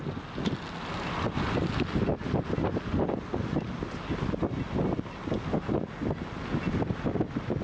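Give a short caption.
Wind buffeting the microphone over the road noise of a moving car, in a steady, gusty rush with no clear rhythm.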